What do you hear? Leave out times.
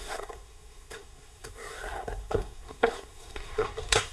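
Sharpie marker drawing lines along a metal ruler on a small card of watercolor paper: faint scratchy strokes.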